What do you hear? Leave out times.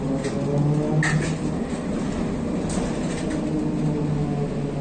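The inside of a ZiU-682G trolleybus on the move: a steady running rumble with the motor's pitched whine drifting slowly up and down in pitch.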